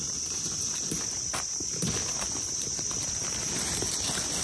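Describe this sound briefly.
Steady high-pitched drone of insects, with a few faint clicks and rustles of dry leaf litter as mushrooms are cut from the ground with a knife.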